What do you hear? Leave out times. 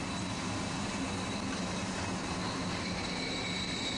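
Two ICE 4 high-speed trains at the platform, one arriving and one pulling out, with a steady low hum and high-pitched wheel squeal.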